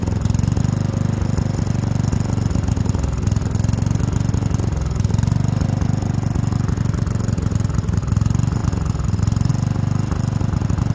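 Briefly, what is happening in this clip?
Small engine of a riding lawn tractor running steadily with a fast, even beat.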